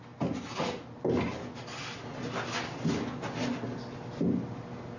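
Cardboard template being handled and rubbed against a shaped foam block: a few brief scrapes and rustles, the sharpest about a second in.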